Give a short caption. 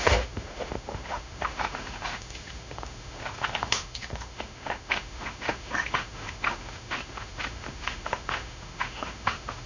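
Close-miked eating of fish cake udon.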